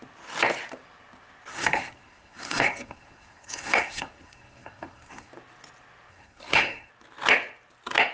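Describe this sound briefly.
Kitchen knife chopping peeled ginger on a cutting board: about nine separate sharp chops, unevenly spaced.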